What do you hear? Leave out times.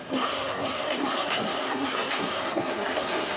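Epson WorkForce WF-2010W inkjet printer printing a sheet of solid colour blocks, its print-head carriage running steadily back and forth.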